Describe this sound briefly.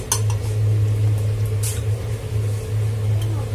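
Light clinks of a metal spoon and a sauce bottle against a small bowl as oyster sauce is poured and spooned out.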